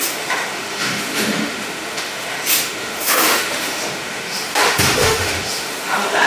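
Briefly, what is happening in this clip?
Indistinct talking in the background, with a few sharp knocks and clatters of things being handled in a kitchen.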